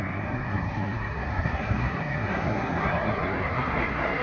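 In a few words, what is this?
jet airliner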